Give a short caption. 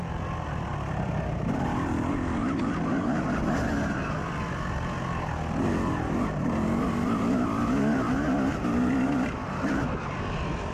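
Two-stroke Yamaha YZ250 motocross bike engine heard from on board, revving hard, its pitch climbing and dropping again and again as the rider opens and shuts the throttle through the turns, with wind and dirt noise under it.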